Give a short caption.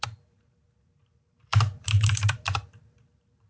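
Typing on a computer keyboard.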